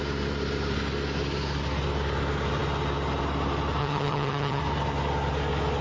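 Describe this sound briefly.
Single-engine Cessna's piston engine and propeller running steadily in flight, heard from inside the cabin.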